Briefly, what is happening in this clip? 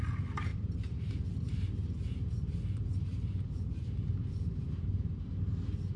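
Light metallic clicks and short scrapes of a hose clamp being handled and fitted around a motorcycle's spin-on oil filter, over a steady low hum.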